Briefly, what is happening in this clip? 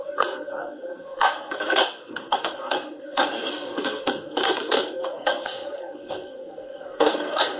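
Plastic plates clattering and knocking, with light taps of cutlery, as a split baked potato is lifted and moved from one plate to another. A steady hum runs underneath.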